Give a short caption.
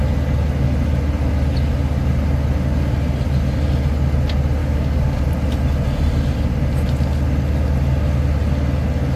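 Heavy vehicle engine running steadily with a deep, even drone.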